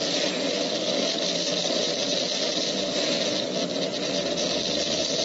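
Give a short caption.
Steady crackling rush of wind noise coming through a tablet's small speaker, with a fast flickering texture.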